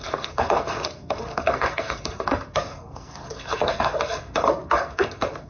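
A utensil stirring pancake batter in a stainless steel mixing bowl, with irregular scrapes and clinks against the metal, several a second.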